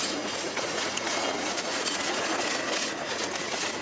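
Passenger train coaches rolling past on curving track, wheels clattering rapidly over the rails, with a faint steady high squeal underneath.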